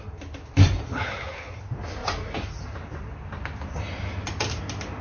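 A new motorcycle tire being worked onto its rim by hand with tire spoons and a changer bar: a single thump about a second in, then light rubbing and a few scattered clicks, with a quick run of clicks near the end.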